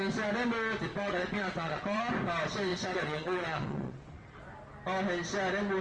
Changle Rd., Luzhou Dist., New Taipei City - Fruit Shop
Fruit Shop
Rode NT4+Zoom H4n
New Taipei City, Taiwan, 11 January, 14:28